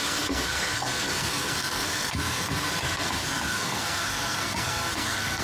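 Chopped onion and carrot sizzling steadily in olive oil in an enamelled pot, with scattered sharp clicks and knocks from stirring, then a few knife taps cutting carrot on a wooden board.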